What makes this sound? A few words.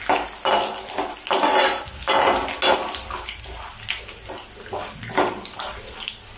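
stirring pan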